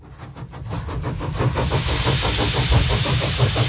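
Steam engine running, its exhaust beating quickly and evenly at about seven beats a second, with a steam hiss. It fades in over the first couple of seconds, and the hiss grows stronger partway through.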